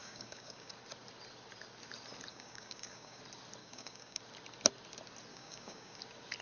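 A cat eating wet pâté cat food up close: small, wet chewing and lip-smacking clicks, with one sharp click about four and a half seconds in.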